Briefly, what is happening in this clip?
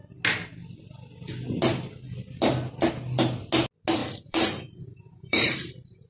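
Perforated metal skimmer spoon clinking and scraping against a metal kadhai while stirring asafoetida frying in a little oil.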